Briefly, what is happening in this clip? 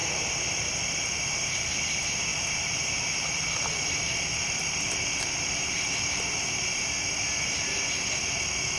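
Steady, high-pitched chorus of night insects chirring without a break.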